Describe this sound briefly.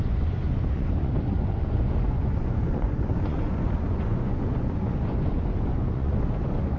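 Loud, steady wind rushing over and buffeting a hang glider's wing-mounted camera microphone in flight.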